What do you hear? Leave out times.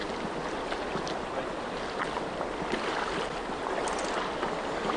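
Shallow river current flowing steadily around wading anglers, an even rush of moving water.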